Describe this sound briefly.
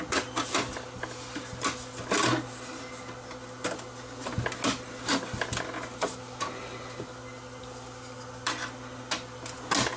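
Irregular clicks and knocks of a reel-to-reel tape deck's metal top panel and small parts being handled and seated back in place during reassembly, over a faint steady hum.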